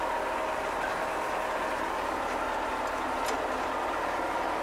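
Fortschritt E303 self-propelled mower running while driving, heard from inside the cab: its diesel engine gives a steady drone with a faint, constant whine.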